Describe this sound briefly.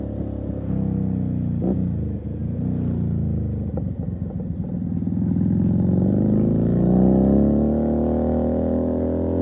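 Motorcycle engine under way, its pitch climbing with the throttle and dropping at each gear change or roll-off, several times over, with brief dips at the shifts.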